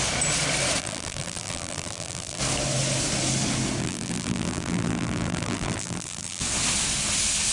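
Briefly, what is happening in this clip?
Dry fallen leaves rustling and crackling as two dogs nose and step through a deep leaf pile.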